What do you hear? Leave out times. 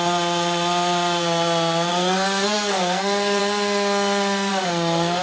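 Husqvarna 560 XP 60 cc two-stroke chainsaw running at full throttle while cutting through a thick beech trunk.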